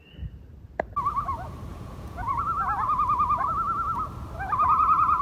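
Common loons calling: wavering tremolo calls in repeated phrases over a held note, starting after a brief click about half a second in.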